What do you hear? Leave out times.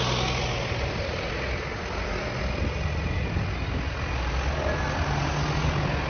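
Tractor engines running as tractors go by one after another, the sound swelling and fading as each passes, over a steady low rumble.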